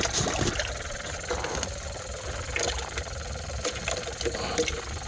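Water sloshing and hard plastic knocking as a hand rummages in a live-bait container for a live shrimp, with a few sharp clicks, over the steady hum and bubbling of a small battery air pump aerating the bait water.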